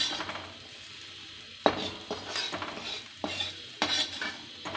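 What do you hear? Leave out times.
Metal slotted spoon scraping and clinking against an aluminium kadhai in irregular strokes as fried green peas are scooped out and tipped into a steel dish, over a faint sizzle of the hot oil left in the pan.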